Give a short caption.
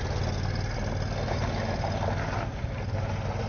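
Argo Avenger 800 8x8 ATV's V-twin engine running as the machine is driven, revving up and easing off.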